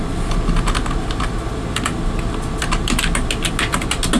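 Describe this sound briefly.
Typing on a computer keyboard in uneven runs of key clicks with pauses between.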